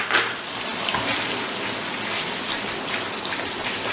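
Tomato paste frying in hot oil and butter with a steady crackling sizzle as it is stirred in with a silicone spatula. A sharp click just after the start.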